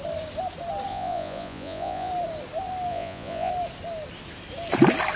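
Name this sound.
bird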